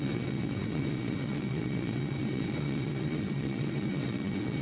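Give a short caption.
Cabin drone of an ATR 42-600's Pratt & Whitney PW127 turboprop engines and propellers in flight.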